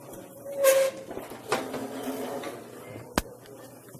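Chairs scraping and shuffling on the floor as people settle into seats: a loud squeaky scrape about a second in, a second scrape soon after, and a sharp click near the end.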